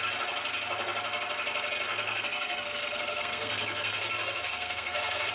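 Scroll saw running steadily with a fine number 7 blade, its rapid reciprocating strokes cutting notches into the workpiece.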